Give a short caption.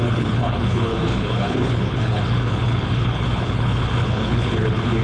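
A steady low hum fills the room, with faint, distant speech from an off-microphone audience member asking a question. The sound drops out for a moment late on.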